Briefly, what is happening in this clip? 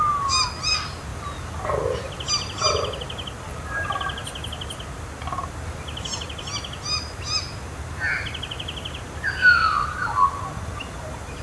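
Several birds calling together.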